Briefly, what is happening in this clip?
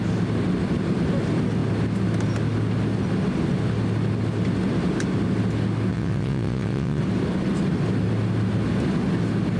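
Cabin noise of a Boeing 767-300 taxiing: a steady low rumble from its twin turbofan engines at taxi power.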